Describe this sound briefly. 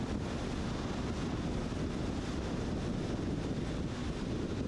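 Steady wind rush buffeting the GoPro's microphone on a moving motorcycle. The Kawasaki ZRX1100's inline-four engine runs underneath at an even pace, with no change in speed.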